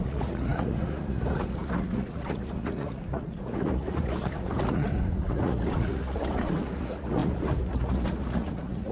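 Wind buffeting the microphone over small waves slapping against the side of a small boat, with irregular knocks and splashes, two of them louder, about four and seven seconds in.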